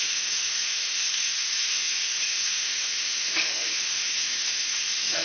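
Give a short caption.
Ribeye steak searing in a hot frying pan: a steady, loud sizzle.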